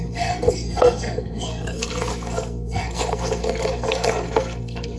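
Liquid being poured into a cup, with two sharp knocks about a second apart, like a bottle or cup set down on a counter.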